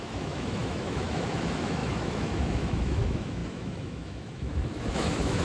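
Ocean surf washing in over sand among shoreline rocks, swelling and easing. A fresh wave washes in with a hiss near the end.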